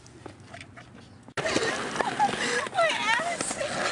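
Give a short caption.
A skateboard knocking and rolling on concrete, with a few sharp clacks.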